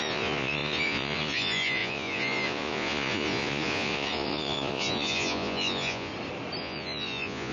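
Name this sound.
water tap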